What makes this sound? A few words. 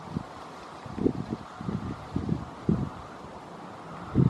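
wind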